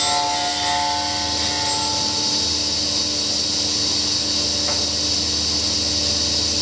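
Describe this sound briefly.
Hammer K3 Winner sliding table saw running steadily with its blade spinning.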